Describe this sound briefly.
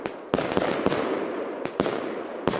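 Aerial firework battery firing shot after shot.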